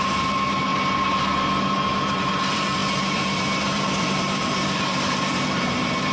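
Vertical wood sawdust pellet mill running while it turns out pellets: a steady, loud mechanical drone with a constant high whine over it.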